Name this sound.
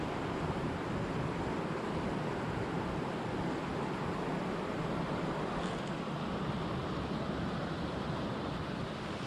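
waterfall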